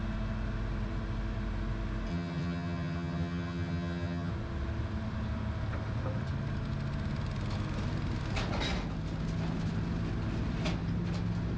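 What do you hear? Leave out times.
Heavy diesel engines running close by.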